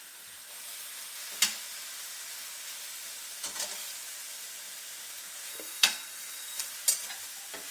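Vegetables sizzling steadily as they stir-fry in a non-stick wok, with a few sharp clacks of the spatula against the pan, the loudest about one and a half and five and a half seconds in.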